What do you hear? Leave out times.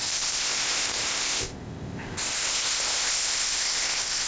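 Air spray gun laying a coat of clear over a freshly painted bumper: a loud, steady hiss of air and atomised paint.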